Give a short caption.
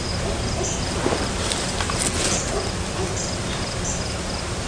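Crickets and other insects calling in a field.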